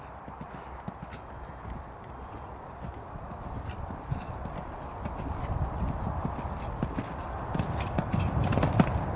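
Hoofbeats of a horse cantering on a sand arena surface, growing louder toward the end as the horse comes closer.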